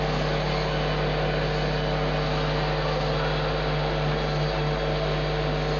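Steady electrical mains hum under an even, low background noise of an ice arena, with no events standing out.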